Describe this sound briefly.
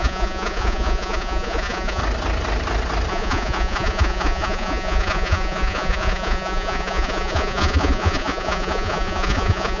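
Hino Ranger truck's inline-six turbodiesel idling steadily, heard close up in the open engine bay with the cab tilted: an even, low, pulsing diesel rumble.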